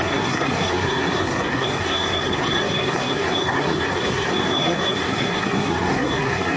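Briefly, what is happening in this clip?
Truck-mounted borewell drilling rig running steadily while drilling: a dense, loud mechanical din of engine and drilling noise with a constant high whine.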